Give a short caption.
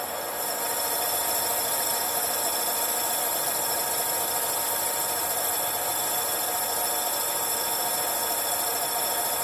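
Engine lathe running with a large copper tube spinning in the chuck.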